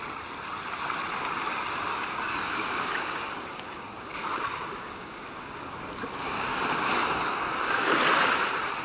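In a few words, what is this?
waves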